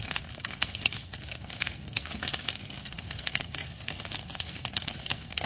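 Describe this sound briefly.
Wood bonfire of planks and brushwood burning well, a steady dense crackle of many sharp snaps from the burning wood.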